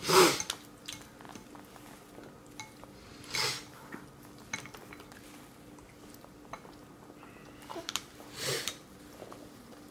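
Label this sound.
spoon and bowl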